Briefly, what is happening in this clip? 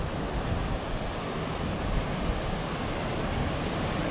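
Water rushing down a concrete spillway chute.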